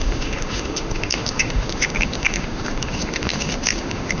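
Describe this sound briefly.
Cat biting and chewing a piece of salmon taken off a fork.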